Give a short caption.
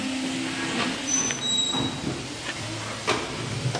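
A glass-panelled door being handled.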